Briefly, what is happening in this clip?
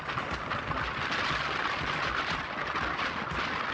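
Steady wind noise rushing over the microphone of a Yamaha Mio scooter riding at speed, with road noise beneath it, swelling and easing a few times.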